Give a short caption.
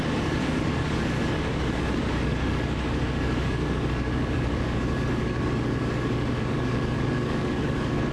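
Cabin noise of a Tecnam P2002 Sierra in flight: its Rotax four-cylinder engine and propeller make a steady, unchanging drone.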